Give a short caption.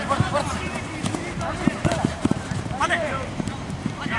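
Players shouting short calls to each other during an eight-a-side football match, several times, over running footsteps and the knock of the ball being kicked on artificial turf.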